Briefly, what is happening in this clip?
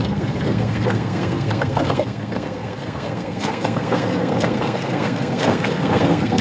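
A small boat's motor running steadily over open river water, with light splashing of water.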